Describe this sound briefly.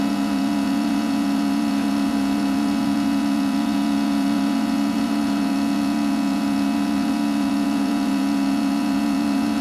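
A steady electrical hum with two strong low tones and fainter steady whine above them.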